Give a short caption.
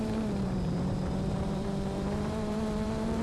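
Reptile 500 quadcopter's motors and propellers whining steadily, heard close up from the onboard camera.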